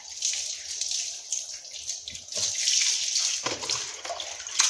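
Water being poured over a wet dog and splashing onto a concrete floor, coming in several bursts, with a few short clicks.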